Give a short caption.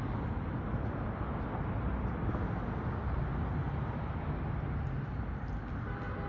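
Street traffic with a steady low rumble.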